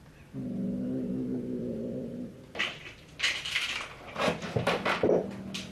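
Young tabby cat's threat display: a low, drawn-out growl, then several sharp hisses and spits as it swats at the other kitten through the pen bars, the last and loudest about five seconds in, then the growl starts again. It is a warning after coming too close.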